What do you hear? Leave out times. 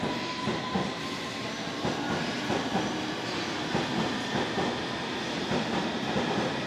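London Underground S Stock train running along the platform, its wheels clattering over the rails with repeated clicks over a steady rumble.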